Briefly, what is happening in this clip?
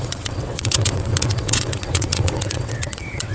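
Wood campfire crackling, with many irregular sharp pops and snaps over a low steady rumble of burning. Birds chirp faintly in the background.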